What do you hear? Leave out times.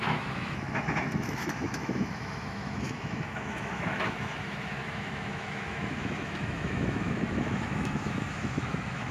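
Hydraulic crawler excavator's diesel engine running under load as it swings and dumps soil into a steel dump-truck body, the dirt pouring in as a loud rushing spill.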